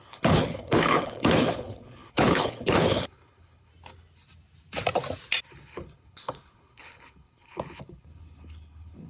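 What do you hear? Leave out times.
Leatherworking handling sounds on a cutting mat over a wooden bench.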